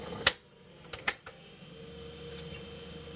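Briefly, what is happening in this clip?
Motor and reels of a Philips-Norelco EL3586 portable reel-to-reel tape recorder running in fast forward, the take-up spindle driven directly by the idler.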